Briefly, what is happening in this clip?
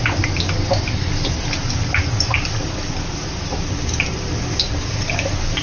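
Pakora batter frying in hot oil in a kadai: a faint, steady sizzle with scattered small pops and crackles.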